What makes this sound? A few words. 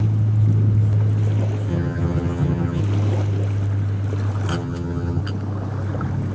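motor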